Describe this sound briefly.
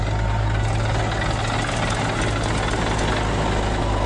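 Diesel engines of a JCB 3DX backhoe loader and Massey Ferguson tractors running with a steady low hum.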